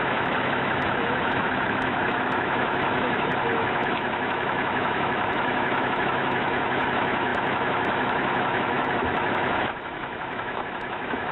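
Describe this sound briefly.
Pressure washer running steadily as its lance sprays water against the metal side of a coach.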